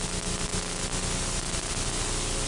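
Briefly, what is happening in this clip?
Steady hiss and low mains hum from a blank stretch of an old video recording.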